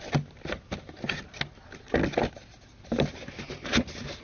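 Cardboard box and paper leaflets being handled and pulled out: scattered crinkles, rustles and light knocks, the sharpest about two, three and four seconds in.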